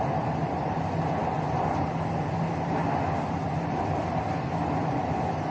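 Metro train running through a tunnel: a steady rushing noise with a low hum underneath, holding level throughout.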